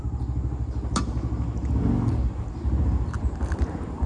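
A motor vehicle's engine running with a low, evenly pulsing rumble, and one sharp click about a second in.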